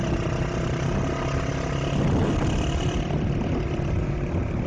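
Small motorcycle engine running steadily at road speed, with heavy wind noise on the microphone.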